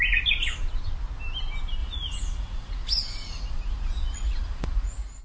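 Birds calling, several short chirps and whistles, some falling in pitch, over a loud, uneven low rumble. The sound fades out near the end.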